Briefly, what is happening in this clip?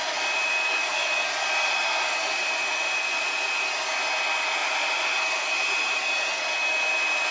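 Drew Barrymore Flower handheld hair dryer running steadily, a rush of air with a constant high whine, blowing wet acrylic paint across a canvas.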